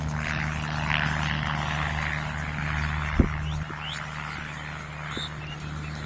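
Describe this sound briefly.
An engine drones steadily in the background, one unchanging low hum, with a faint high chorus above it and a few short knocks.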